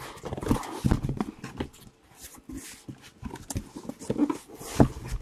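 Cardboard shipping case being handled and opened: rustling, scraping and light knocks of the cardboard, with a sharp knock about four and a half seconds in.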